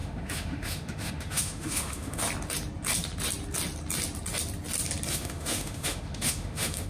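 Smooth pebbles clicking and clattering against each other as a pregnant corgi digs and noses among them, an irregular run of small clacks several times a second. The digging is her restless nesting before giving birth.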